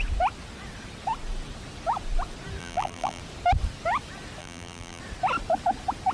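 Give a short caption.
Guinea pig squeaking: short rising squeaks, several in quick clusters.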